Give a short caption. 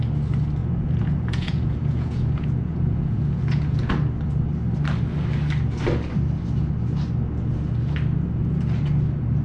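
Boning knife working meat off an elk's femur: scattered short clicks and scrapes over a steady low hum.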